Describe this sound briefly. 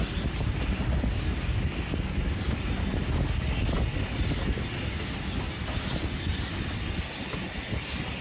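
Steam locomotive running slowly into a station with a steady hiss of steam and the wheels clicking over rail joints and points.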